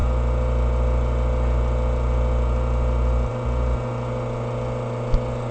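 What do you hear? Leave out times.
Lelit espresso machine's pump humming steadily while an espresso shot is extracted.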